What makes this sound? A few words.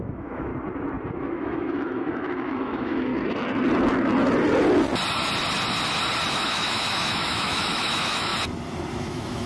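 jet engine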